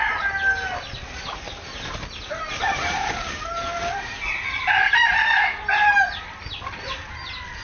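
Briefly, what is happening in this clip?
Backyard chickens.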